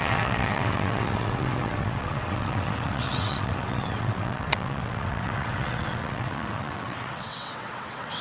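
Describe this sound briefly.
Low steady drone of a passing airplane that slowly fades away, with a few short, high bird chirps over it.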